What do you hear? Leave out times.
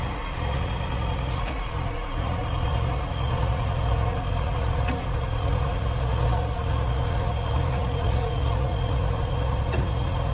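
The four-cylinder diesel engine of a JCB 3DX backhoe loader running steadily as the machine drives and works its front loader bucket, with a constant low drone and brief dips in level a few times.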